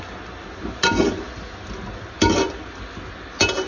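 Three metallic clinks, each with a short ring, spaced roughly a second and a quarter apart: a metal spoon knocking against the inside of a steel cooking pan as boiled meat chunks are scraped out of it.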